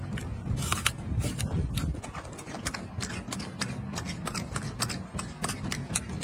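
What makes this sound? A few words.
wind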